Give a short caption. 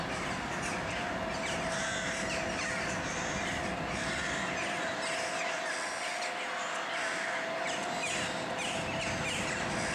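A flock of birds perched on overhead wires calling constantly, with many short overlapping calls. Under the calls is a steady two-tone electrical hum.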